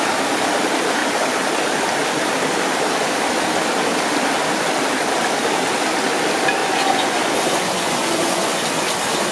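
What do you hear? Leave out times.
Mountain stream running over rocks and small cascades, a steady, even rush of water.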